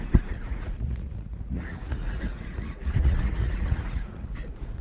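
Wind rumbling on the microphone, with a sharp click about half a second in and heavier buffeting around three seconds in.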